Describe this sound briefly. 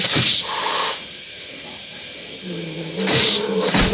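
Domestic cats in a standoff.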